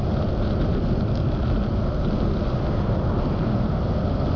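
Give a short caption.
Steady wind rushing over the microphone of a camera on a moving bicycle, with road noise underneath.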